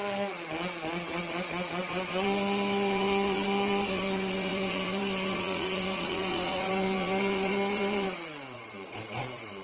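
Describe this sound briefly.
Stihl MS 390 two-stroke chainsaw with a freshly dual-ported muffler, revved to full throttle and dropped back to idle several times.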